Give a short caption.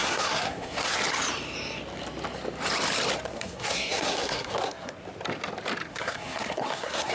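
Garden soil being dug and scraped by hand, a run of irregular scraping and crunching strokes with a few sharp clicks, and soft voices now and then.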